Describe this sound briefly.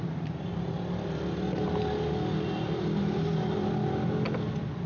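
Steady low rumble of nearby road traffic and engines, with faint metallic clicks and clinks of door-lock parts being handled.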